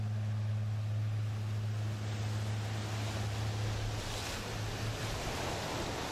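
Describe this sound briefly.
Powerboat engines droning steadily at speed, over the rush of waves, spray and wind.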